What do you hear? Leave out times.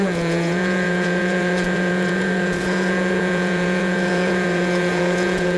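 Electric motor and pusher propeller of an EasyStar RC plane running steadily in flight. Its droning pitch steps up and down a little several times as the throttle is changed.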